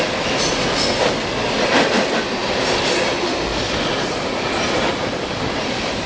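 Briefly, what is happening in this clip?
Empty CSX coal hopper cars rolling past at close range: a loud, steady rumble and rattle of steel wheels on rail.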